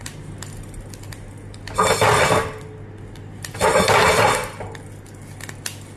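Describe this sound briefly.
Fenugreek seeds dry-roasting on a low flame in a non-stick frying pan.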